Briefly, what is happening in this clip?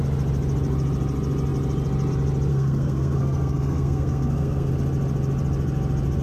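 Small helicopter's engine and rotor running steadily in flight, heard from inside the cabin as a constant loud low drone.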